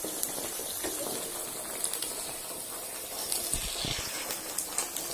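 Potato sticks deep-frying in hot oil in a pan: a steady sizzle with scattered crackles. A few low thumps come about four seconds in.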